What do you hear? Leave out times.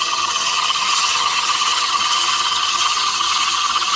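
Kodak Business Kodascope Model C film projector running: its motor and mechanism make a steady, rapid mechanical clatter.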